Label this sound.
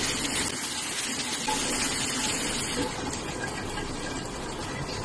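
water tap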